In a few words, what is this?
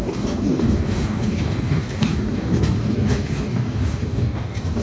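train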